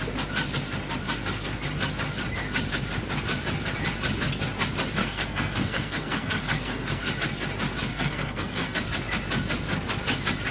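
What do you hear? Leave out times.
K-class 2-8-0 steam locomotive K160 under way.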